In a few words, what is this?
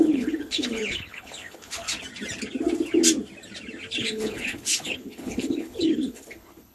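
pigeon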